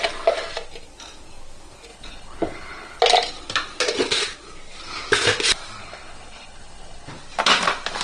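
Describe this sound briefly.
Plastic supplement tubs, a powder pouch and a plastic water bottle being opened and handled: lids twisting and clicking, knocks of plastic on the counter and rustling of the pouch.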